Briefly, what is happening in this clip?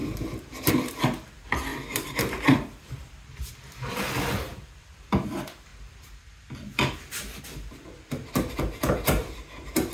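Hand scraping and rubbing on the red oak of a cutting board, in quick, irregular strokes with no motor running.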